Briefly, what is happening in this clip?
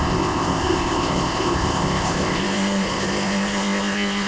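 Engine of a 1-litre stock car under racing load, heard from inside the stripped cabin.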